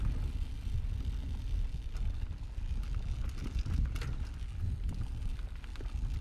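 Giant Trance 27.5 full-suspension mountain bike rolling fast down a dirt singletrack: tyre noise on the trail and the bike rattling, with a few sharp clicks, most plainly about three and a half seconds in and a pair near the end. A steady low rumble of wind on the chest-mounted camera's microphone sits under it all.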